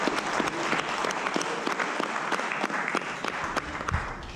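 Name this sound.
applause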